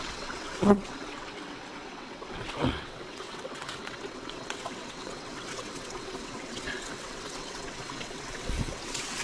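Small rocky stream trickling steadily, with a few scattered knocks and bumps, the loudest about a second in.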